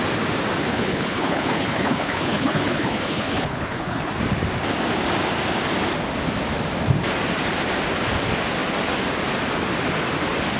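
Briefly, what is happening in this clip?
Waterfall and river rapids rushing: a loud, steady wash of whitewater whose tone changes abruptly a few times.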